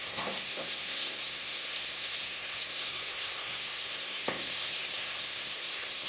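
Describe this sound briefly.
Onion, tomato and garlic sizzling in oil in a stainless steel pot, with the spoon scraping and tapping the pot in short spells of stirring.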